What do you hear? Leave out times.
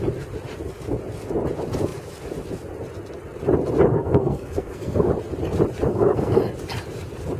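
Wind buffeting the microphone, a rumbling rush that rises and falls in gusts.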